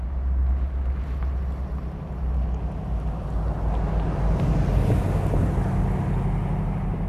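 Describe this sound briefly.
Diesel locomotives of an approaching Canadian National freight train, heard before the train comes into view.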